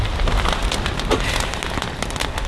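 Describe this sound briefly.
Cooking fire crackling.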